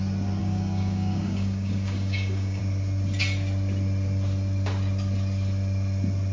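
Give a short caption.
Steady low hum of dairy-barn milking machinery, with a few short knocks and clanks scattered through it.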